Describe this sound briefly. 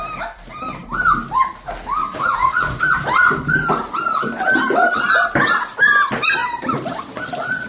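A litter of Llewellin setter puppies yelping, yipping and whining all at once in excitement for their weaning meal, with scattered clicks and knocks among the calls.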